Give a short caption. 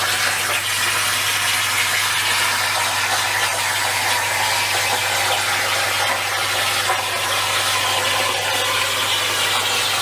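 Razorcut 45CNC plasma cutter on a CNC plasma table cutting 1/16-inch steel sheet: a loud, rushing hiss of arc and air.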